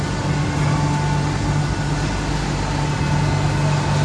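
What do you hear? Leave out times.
Steady low mechanical hum with a faint constant whine above it.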